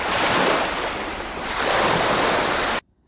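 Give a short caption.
Sea waves washing onto the shore.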